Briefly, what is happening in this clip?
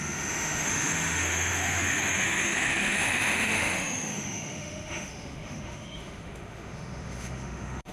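Road traffic.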